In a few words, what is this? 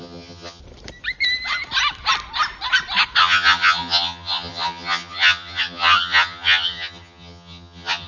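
dog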